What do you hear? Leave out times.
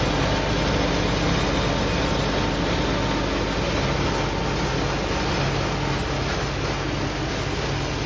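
John Deere 5305 tractor engine running under load as it drives a PTO-powered Lemken Spinel 250 flail mulcher through rice straw.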